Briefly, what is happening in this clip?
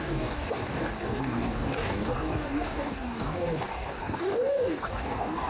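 Canal water flowing steadily.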